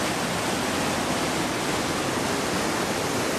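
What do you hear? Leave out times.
Waterfall and whitewater rapids rushing over rock.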